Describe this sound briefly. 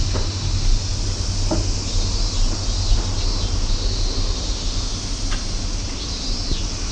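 A steady, high-pitched insect drone over a continuous low rumble, with a few faint clicks.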